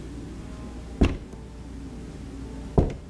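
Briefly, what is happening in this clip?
Slow knocking on a door.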